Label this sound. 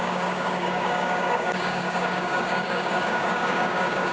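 lathe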